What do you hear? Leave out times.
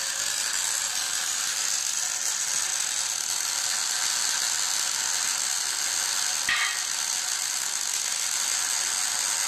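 MIG welding arc, a steady hissing crackle that runs on without a break while the welding wire is fed into the weld.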